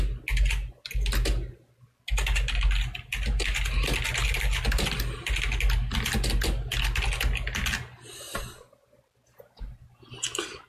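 Typing on a computer keyboard: quick runs of keystrokes, with a short pause about one and a half seconds in, stopping about eight seconds in, followed by a few scattered clicks near the end.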